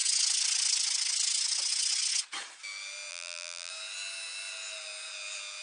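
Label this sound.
rotary tool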